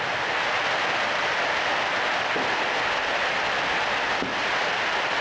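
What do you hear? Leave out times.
Heavy rain as a loud steady hiss, with a few scattered knocks of sand being packed and tamped into a moulding box.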